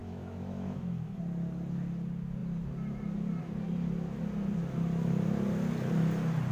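A motor vehicle's engine running, growing louder toward the end.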